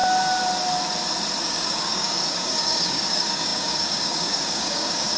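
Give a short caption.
Steam locomotive letting off steam: a loud, steady hiss.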